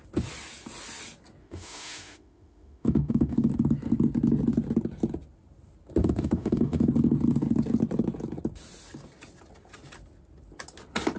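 Fingertips tapping and scratching rapidly on a cardboard box lid, in two bursts of a few seconds each. A sharp click near the end as the box's flap is pulled at.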